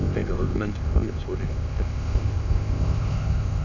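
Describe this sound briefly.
Honda Rebel 250's parallel-twin engine running under way, its note rising and falling again and again with throttle and gear changes.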